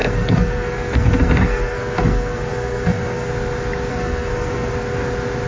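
Computer keyboard keys tapped several times in the first two seconds or so, typing a logon password. After that there is only a steady background hum.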